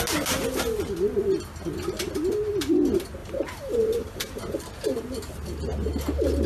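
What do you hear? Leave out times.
Buchón pouter pigeons cooing over and over in low, wavering calls, with a few sharp clacks in between.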